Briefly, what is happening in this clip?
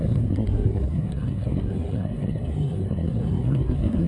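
Wind buffeting the microphone of a keel-mounted camera on a hang glider in flight.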